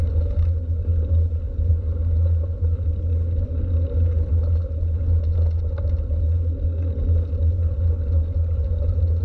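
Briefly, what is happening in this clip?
A bicycle rolling fast over a gravel towpath, heard through a handlebar-mounted camera: a steady low rumble of wind and vibration with tyre noise on the gravel.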